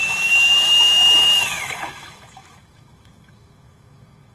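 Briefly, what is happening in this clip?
Homemade trolling motor, a geared Porta-Band bandsaw motor running on 24 volts, whining with a pitch that steps up and keeps rising as it speeds up, while its 3D-printed prop churns and splashes the water in a plastic tub.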